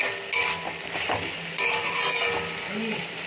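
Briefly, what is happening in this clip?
Metal spatula scraping and knocking against a metal kadai as spiced potato cubes are stir-fried over a steady sizzle of hot oil: the masala being 'koshano', cooked down with turmeric and a ginger–cumin–chilli paste.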